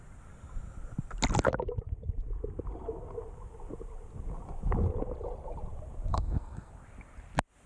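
Muffled churning, gurgling and sloshing of river water around a waterproof camera as it is moved under and through the surface, with a splash about a second in. A sharp tap near the end, after which the sound turns quieter.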